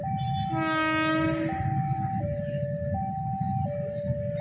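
Railway level-crossing warning alarm repeating a high-low two-note tone, each note about three-quarters of a second, over a low rumble of traffic. About a second in, an approaching KRL commuter electric train sounds its horn once, a steady blast of about a second and the loudest sound here.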